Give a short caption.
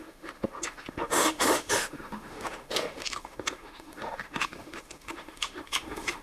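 Close-up eating sounds of people eating noodles in broth with chopsticks: repeated slurping of noodles, with chewing and crunchy bites in between.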